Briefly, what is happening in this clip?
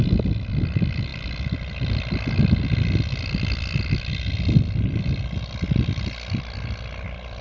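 Leyland 462 tractor's four-cylinder diesel engine running steadily under load while ploughing, with irregular low rumbles and thumps over it.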